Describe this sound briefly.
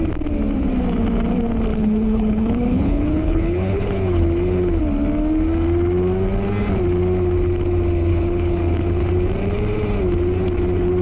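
F2 racing sidecar engine running hard at high revs, heard on board.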